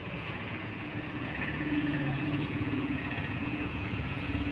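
Street traffic with a motor vehicle's engine running steadily, its hum strongest from about one and a half seconds in.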